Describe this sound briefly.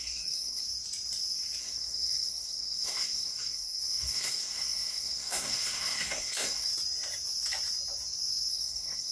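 Steady, high-pitched drone of an insect chorus.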